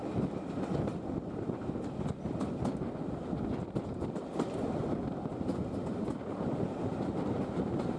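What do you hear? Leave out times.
Carriage of a steam-hauled passenger train running along the line, heard through an open carriage window: a steady rumble of wheels on the rails with many light clicks throughout.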